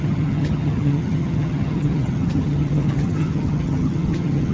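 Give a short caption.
Cabin noise of a Boeing 777-300ER taxiing after landing: a steady low rumble and hum from its GE90 engines at taxi power and its wheels rolling on the taxiway.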